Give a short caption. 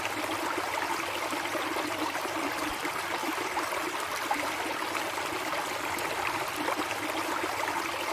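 Running water, a steady even rush with fine splashing, like a stream or small waterfall.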